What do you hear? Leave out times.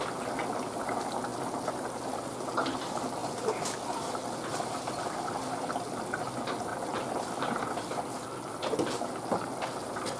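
Curry gravy at a rolling boil in a metal kadai: steady bubbling with frequent small pops.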